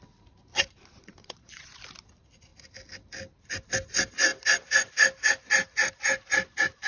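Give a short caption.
Rubber-tapping knife shaving a thin strip of bark along a rubber tree's tapping cut, in short scraping strokes.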